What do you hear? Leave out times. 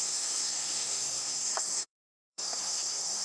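Steady high-pitched chorus of forest insects, with a few faint clicks and snaps of twigs or leaves.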